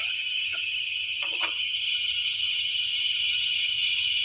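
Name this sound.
drone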